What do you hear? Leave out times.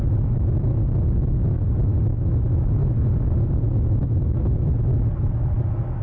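Loud, steady low rumble of wind buffeting an outdoor microphone.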